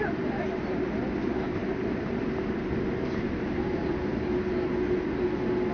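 Cabin noise of a Boeing 787-8 airliner taxiing after landing: a steady engine and air-system rumble with a constant low hum.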